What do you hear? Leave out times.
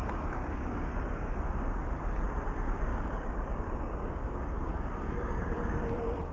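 Town-centre road traffic: cars and double-decker buses driving past, a steady rumble of engines and tyres.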